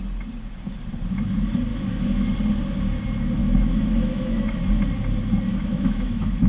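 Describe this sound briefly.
Off-road 4x4 crawling along a rutted, muddy forest track.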